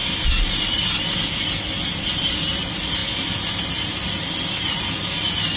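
Black pepper being ground from a twist pepper mill, a steady ratcheting, rasping grind, over chopped vegetables frying in the pan. A short low thump about half a second in.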